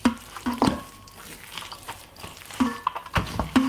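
Hands rubbing and squishing seasoning into a raw lamb joint in a stainless steel bowl, with several knocks against the metal bowl that each leave a short ring.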